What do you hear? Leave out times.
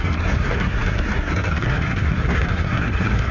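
Chevy 454 big-block V8 in a speedboat accelerating.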